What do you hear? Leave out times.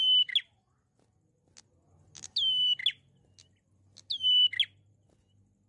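Ashy tailorbird (prenjak klawu) singing loudly.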